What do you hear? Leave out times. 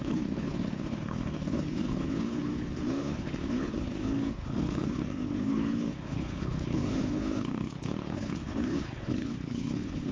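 Dirt bike engine running continuously while being ridden on singletrack trail, its pitch rising and falling as the throttle is opened and closed, with a few sharp knocks.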